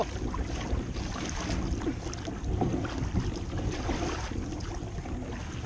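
Water rushing and slapping along the hull of a sit-on-top kayak as a hooked bluefin tuna tows it with the motor off, with wind buffeting the microphone.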